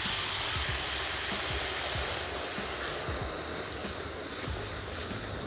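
Garden hose with a spray nozzle jetting water into a plastic bucket of car shampoo, a steady hissing splash as the suds build. The hiss grows a little softer from about halfway through.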